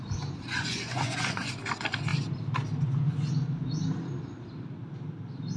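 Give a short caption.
A paperback book page being turned by hand.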